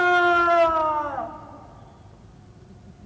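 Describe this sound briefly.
A man shouting a parade-ground drill command, "Tegak senjata!" (order arms), with the last syllable drawn out long on one pitch.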